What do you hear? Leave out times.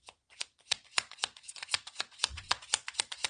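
Tarot cards being shuffled by hand.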